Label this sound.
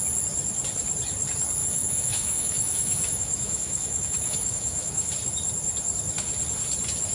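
rooster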